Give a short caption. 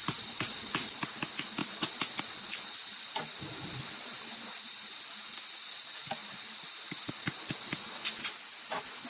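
Steady high-pitched insect chorus, with scattered sharp clicks and knocks in small clusters.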